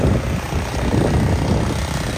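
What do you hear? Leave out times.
Low, steady rumble of city street traffic.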